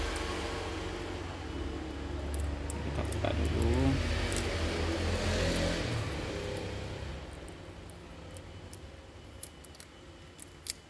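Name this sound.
rumble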